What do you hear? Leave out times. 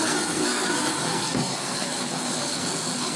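Hotpoint Ariston front-loading washing machine starting a cycle: a few button clicks and a short beep.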